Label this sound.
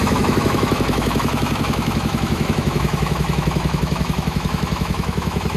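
diesel engine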